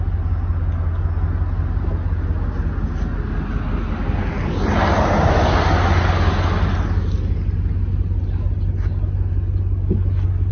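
Vehicle engine running with a steady low hum. About four and a half seconds in, a rushing noise swells for about two seconds and then fades.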